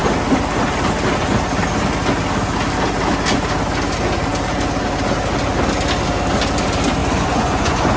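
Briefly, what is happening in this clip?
Belt-driven jaw crusher running and crushing rock, a dense rattling clatter of stone knocking in the jaws.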